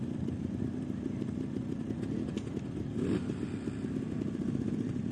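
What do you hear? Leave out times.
Several trials motorcycle engines running at idle, with revs rising and falling as a rider blips the throttle.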